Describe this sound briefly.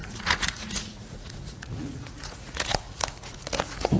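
Thin Bible pages being turned, heard as short, irregular rustles of paper with a few soft knocks against the pulpit.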